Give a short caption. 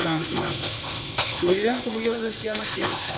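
Food sizzling as it is stir-fried in a wok over a gas burner, a metal utensil scraping and knocking against the pan.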